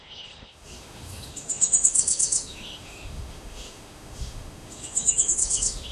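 A bird giving two rapid high trills, each lasting about a second, the second about three seconds after the first, over a steady background hiss with fainter scattered chirps.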